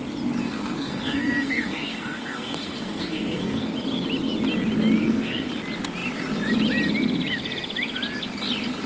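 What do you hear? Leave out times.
Many birds singing and calling, short chirps and whistles overlapping, over a low steady rumble.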